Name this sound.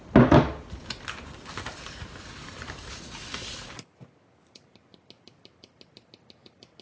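dripping liquid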